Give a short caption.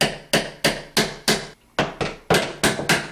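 Hammer tapping on diagonal cutting pliers clamped around a painted-over door hinge end cap, to break the cap loose from its paint.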